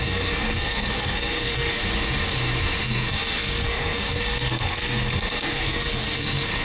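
Aquarium air pump running with a steady hum under the bubbling of air stones in the fish tank. Two brief bursts of light ticking come around five seconds in.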